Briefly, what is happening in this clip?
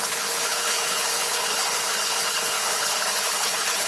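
Tractor engine running at steady revs while powering a rear-mounted disc levee coater that packs mud along a paddy bank; an even, unchanging engine hum.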